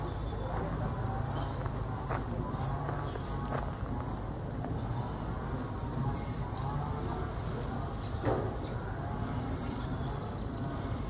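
Rural pasture ambience: a steady high insect buzz over a low rumble, with a few soft footfalls from someone walking through the grass.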